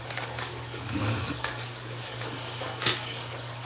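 Tarot cards being handled and shuffled in the hands, with faint small clicks and one sharp tap about three seconds in, over a steady low hum.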